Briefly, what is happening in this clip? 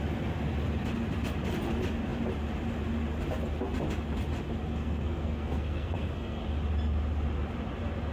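An express train's passenger coach arriving at a station, heard from the coach itself.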